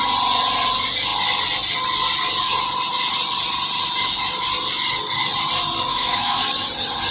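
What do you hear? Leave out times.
Hand sanding of a painted boat hull.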